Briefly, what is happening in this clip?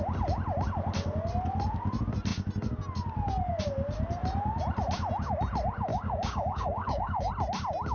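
Emergency vehicle siren cycling through its modes: a fast yelp.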